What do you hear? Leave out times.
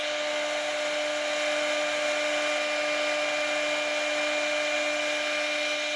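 CNC router spindle cutting through 22 mm compact board: a steady high-pitched whine over the noise of the bit chipping through the material.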